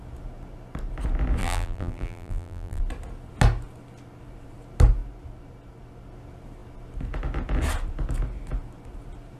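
A rotary cutter is run along a ruler through cotton fabric onto a cutting mat, trimming off the seam-allowance corners. Two short scraping zips, one about half a second in and one near the end, with two sharp knocks in between.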